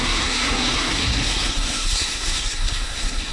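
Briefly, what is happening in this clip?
Suzuki DR-Z dirt bike's single-cylinder four-stroke engine running at low speed. Its pitch rises and falls again and again as the throttle is opened and eased off.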